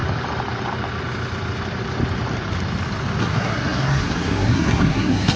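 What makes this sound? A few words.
trolleybus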